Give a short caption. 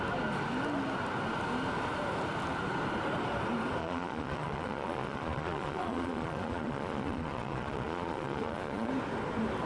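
An emergency vehicle siren wails.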